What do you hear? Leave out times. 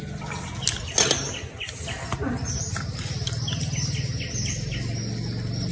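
Small metal clicks, taps and scrapes of angle grinder parts and a screwdriver as the grinder is put back together.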